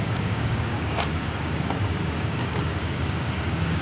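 A few light metallic clicks from a hand tool and steel parts being worked on a Swaraj 742 XT tractor's gearbox shaft, the sharpest about a second in, over a steady background hum.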